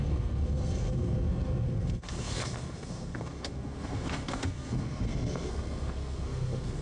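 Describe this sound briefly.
Car driving at low speed, heard from inside the cabin: a steady low engine and road rumble.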